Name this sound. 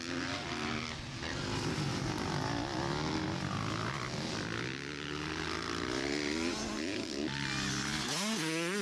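motorcycle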